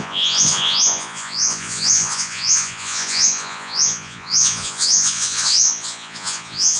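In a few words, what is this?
bird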